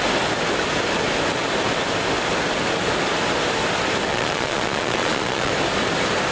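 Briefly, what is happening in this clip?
Mountain stream rushing over boulders in small cascades: a steady, unbroken rush of water.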